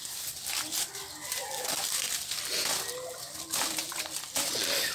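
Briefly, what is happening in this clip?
Dry brush, leaves and twigs rustling and crackling in irregular bursts, with now and then a light slosh of water.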